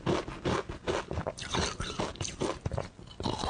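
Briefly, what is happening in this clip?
Carbonated ice cubes being bitten and crunched in rapid chews.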